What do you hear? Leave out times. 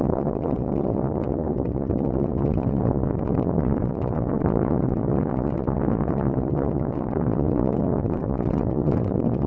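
Riding a bicycle along an asphalt path: steady wind rushing on the microphone and tyre noise, with frequent small clicks and rattles.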